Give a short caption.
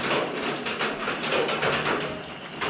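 A hand tool working the mounting bolts of a rear master cylinder guard on a motorcycle: bursts of quick metallic clicks, stroke after stroke, with short pauses between.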